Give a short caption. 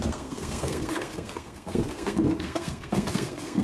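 Cardboard box being handled and packed: rustling, scraping and light knocks of cardboard.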